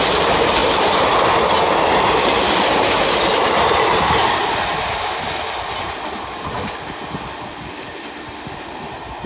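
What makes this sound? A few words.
train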